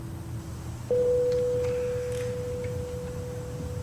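A single clear note plucked on an amplified electric string instrument about a second in, ringing out and slowly fading, over a steady low hum.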